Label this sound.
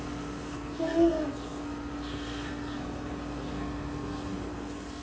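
toddler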